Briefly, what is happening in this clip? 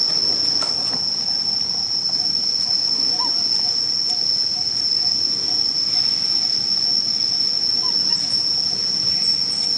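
Steady high-pitched insect drone.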